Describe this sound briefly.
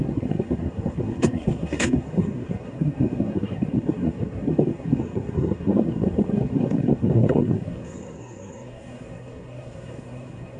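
Road and engine noise heard from inside a moving car.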